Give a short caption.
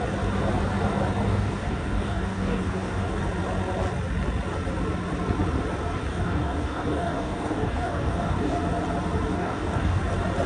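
Motorcycle engine running at riding speed, its note rising and falling a little with the throttle, under steady rushing wind noise.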